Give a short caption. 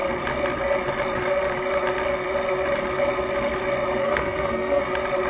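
Steady rolling noise of a bicycle ridden along a road, picked up by a camera on the bike.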